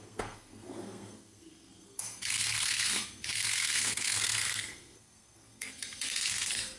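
Small magnetic balls clicking and rattling against one another as a slab of them is bent, folded and pressed by hand. There are a few light clicks at first, then two loud rattling bursts of about a second each, and shorter runs of fine clicks near the end.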